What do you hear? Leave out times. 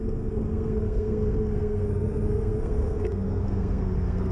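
Steady, loud low rumble of a Brompton folding bicycle being ridden, the bike-mounted GoPro picking up wind and road noise.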